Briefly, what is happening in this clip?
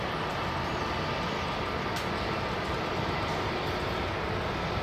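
Airbus A320neo jet engines running at taxi power, a steady rush of noise with a faint steady whine.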